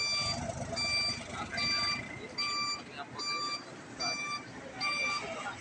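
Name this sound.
reversing alarm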